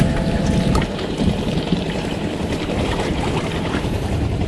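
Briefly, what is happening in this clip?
Wind buffeting the microphone over water noise on a small fishing boat at sea.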